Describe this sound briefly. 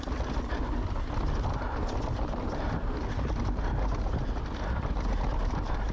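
YT Decoy e-mountain bike ridden fast down a flowing, rooty dirt trail: tyres rolling over dirt and roots, the bike rattling and clattering, and wind rushing over the microphone.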